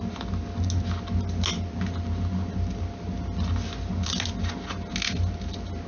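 Perished polyurethane-leather headphone ear pad being torn by hand off its plastic clip ring: a run of short tearing and crackling rasps, with a few sharper ones.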